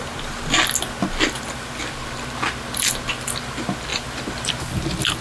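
Close-miked eating sounds: bites into and chewing of a Jollibee Aloha Burger, with a few sharp crisp crunches, the sharpest near the end. A faint steady hum from an electric fan runs underneath.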